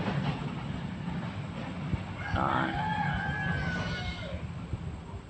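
A rooster crowing once, a single drawn-out call of about two seconds, about two and a half seconds in.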